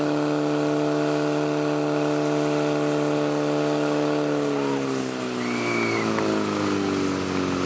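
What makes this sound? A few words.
fire pump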